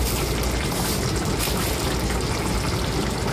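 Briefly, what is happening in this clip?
Sauce simmering in a frying pan, a faint steady hiss, with a couple of light ticks.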